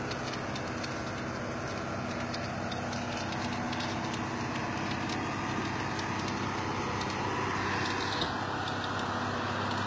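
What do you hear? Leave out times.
Truck engine running under load as the truck tries to climb out of deep mud.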